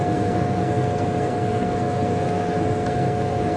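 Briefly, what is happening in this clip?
Steady background hum and hiss with a constant mid-pitched tone, unchanging throughout; the pipetting of reagent makes no distinct sound.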